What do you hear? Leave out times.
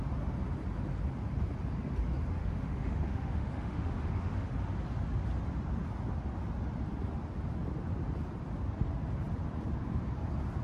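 City street ambience of road traffic: a steady rumble of passing cars with no single event standing out.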